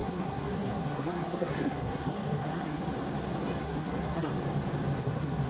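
Steady low drone of a tour coach's engine and road noise, heard from inside the moving coach.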